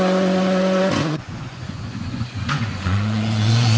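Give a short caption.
Rally cars at full throttle on a gravel stage, engines revving up and dropping back through gear changes as they pass, with a hiss of tyres and flung gravel. Several passes follow one another with sudden cuts between them.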